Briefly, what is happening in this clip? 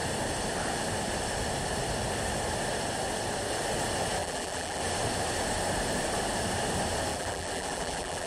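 Steady, loud roar of microburst wind and heavy rain, with gusts buffeting the microphone.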